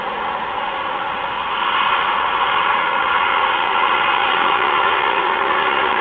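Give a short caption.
Steady hissing noise with no clear rhythm.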